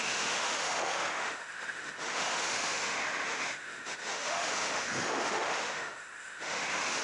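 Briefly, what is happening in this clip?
Skis hissing and scraping over packed piste snow during a downhill run, mixed with wind rushing over a helmet-mounted camera's microphone.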